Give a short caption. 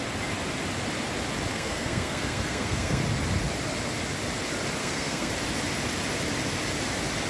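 Water pouring over a small cascade into an ornamental lake: a steady rushing hiss.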